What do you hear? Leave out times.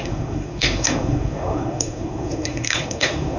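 Batteries being unwrapped by hand from their plastic packaging: irregular sharp crinkles and clicks of plastic.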